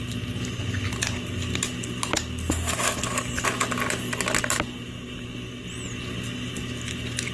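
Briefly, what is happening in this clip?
Small dog eating dry kibble from a hand.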